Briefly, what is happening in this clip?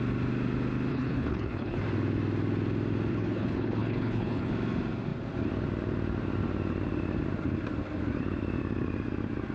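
Triumph Scrambler 1200 XC's 1200 cc parallel-twin engine heard from the rider's seat.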